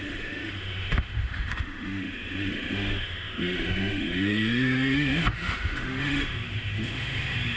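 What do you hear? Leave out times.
Husqvarna 125 two-stroke motocross bike's engine revving hard and dropping back again and again as it is ridden round a dirt track.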